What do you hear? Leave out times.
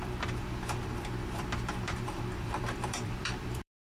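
Small irregular clicks and taps of a screwdriver and loosened screws on a 400-watt power inverter's finned metal case as it is being taken apart, over a steady low electrical hum.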